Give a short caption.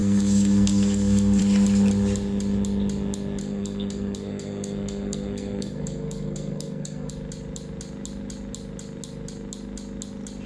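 Two electric swing-gate actuators running together, a steady motor hum with gear whine as they drive their push rods out.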